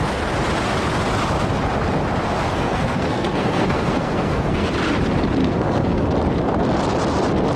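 Wind buffeting the microphone: a loud, steady rushing rumble.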